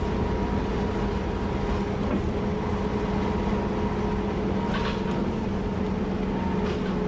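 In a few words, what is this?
bus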